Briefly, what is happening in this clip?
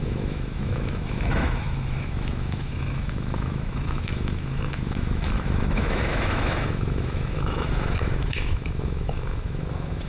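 Domestic cat purring steadily, very close to the microphone.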